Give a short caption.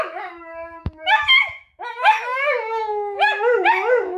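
A husky howls and 'talks' in wavering, sliding howls. It starts with short broken yowls.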